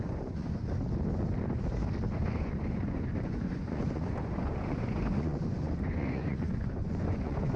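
Wind buffeting the microphone of a camera worn by a skier running downhill: a loud, steady low rumble of rushing air.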